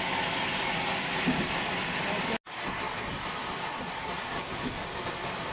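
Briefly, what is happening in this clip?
Large vertical band saw running and cutting old pine lumber.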